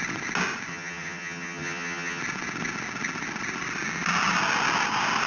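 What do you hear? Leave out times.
Tomy gearbox motor in a Lego Technic toy airplane whirring as the plane drives across a wooden floor, getting louder as it comes close.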